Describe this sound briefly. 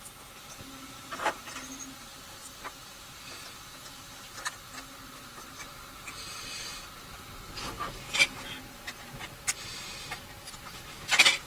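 Wire connectors being handled and pushed into the sockets of a 3D printer's replacement main board: irregular small plastic clicks and taps with light rustling of wires.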